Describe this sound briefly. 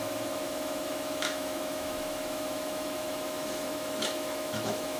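Mouse clicks and double-clicks on a Macintosh Plus as folders are opened, with short hard-drive chatter among them. A steady hum from the running computer sits under them.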